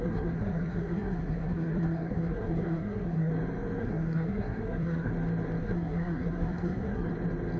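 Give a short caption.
Daimler Ferret armoured car's Rolls-Royce B60 straight-six petrol engine running steadily under way, heard from on board. The engine note holds level.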